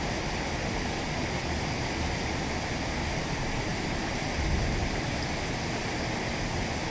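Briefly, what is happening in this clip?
Small creek waterfall spilling over a low rock ledge into a pool: a steady rushing of falling water.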